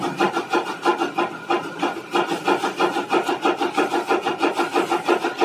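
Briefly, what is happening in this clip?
Goats tearing and chewing fresh green grass fodder at close range.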